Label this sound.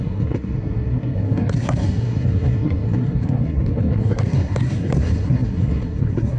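fireworks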